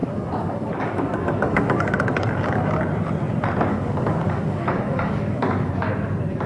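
Table tennis ball clicking on a table. About one and a half seconds in it gives a quick run of bounces that come faster and faster as the ball settles, then scattered single clicks follow.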